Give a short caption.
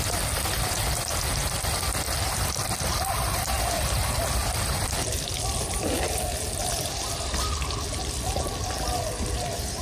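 Oil sizzling and bubbling steadily in a small wok of frying spiders.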